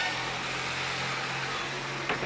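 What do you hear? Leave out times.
Road traffic noise.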